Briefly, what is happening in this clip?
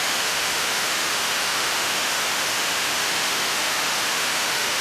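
Korean launch vehicle's third-stage 7-tonne-class liquid-fuel rocket engine firing steadily in a long-duration hot-fire test: a loud, even rushing hiss of exhaust, strongest in the upper range.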